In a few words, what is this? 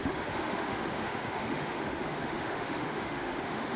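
river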